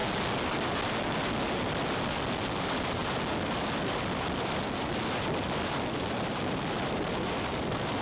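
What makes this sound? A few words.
motorcycle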